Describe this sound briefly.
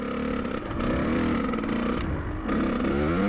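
Kawasaki KX100 two-stroke dirt bike engine being ridden hard.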